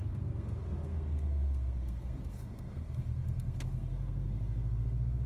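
Subaru WRX's turbocharged flat-four engine running at cruising speed, heard from inside the cabin as a steady low rumble. It dips briefly about halfway through, then picks up again.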